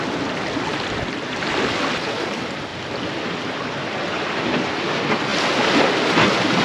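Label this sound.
ocean waves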